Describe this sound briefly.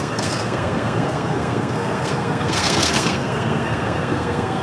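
An articulated electric tram rolls past on street track, its wheels clicking and rattling on the rails.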